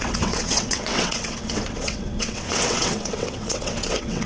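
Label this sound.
plastic sheet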